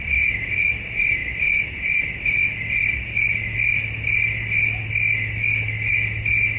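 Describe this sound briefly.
A cricket chirping.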